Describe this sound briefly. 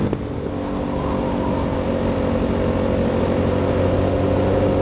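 Racing kart engine running hard on track.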